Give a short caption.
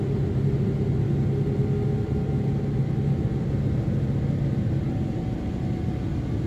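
Boeing 777-300ER cabin noise during the climb after take-off: a steady low rumble from the GE90 engines and the airflow, heard from inside the cabin, with faint steady whining tones above it.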